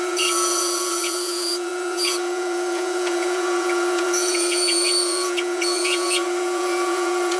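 Bandsaw running with a steady whine while its blade rips a bark-covered cherry log, the high-pitched cutting noise coming and going as the log is fed through.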